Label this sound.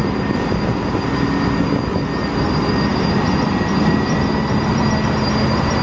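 diesel engine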